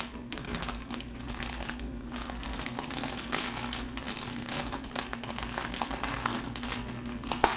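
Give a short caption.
Clear plastic wrapping crinkling and rustling in irregular crackles as it is worked off a small plush toy by hand, over a steady low hum.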